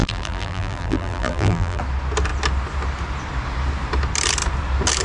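Ratchet wrench clicking as it is worked on the positive battery terminal clamp nut: a few scattered clicks and knocks, then from near the end a run of quick repeated ratcheting strokes, about three a second.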